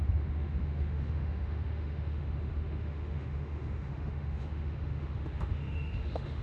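Steady low outdoor rumble, with a brief high-pitched chirp about five seconds in.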